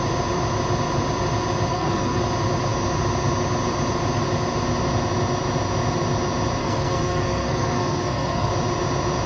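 Milling machine spindle and motor running steadily, spinning an edge finder, a constant hum with several steady tones in it.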